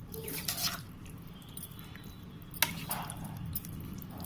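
A spoon stirring curd-soaked vermicelli and tempering in a bowl: wet, soft stirring sounds with a few clicks of the spoon against the bowl, the sharpest about three seconds in.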